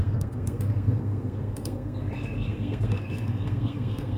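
A handful of sharp, scattered clicks from someone clicking on a computer, over a steady low hum.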